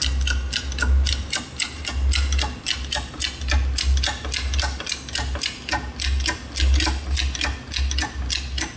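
6-ton hydraulic bottle jack being pumped by its handle, with a run of sharp metallic clicks, about four a second, and a low thud about once a second with each stroke, as it lifts an aircraft's main landing gear wheel under load.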